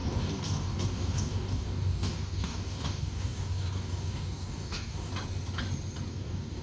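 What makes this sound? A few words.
diesel locomotive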